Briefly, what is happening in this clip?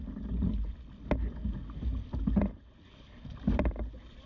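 Strong wind rushing over the microphone, with water splashing and knocking against the hull, as a kayak strapped to the side of a moving boat is carried through choppy water.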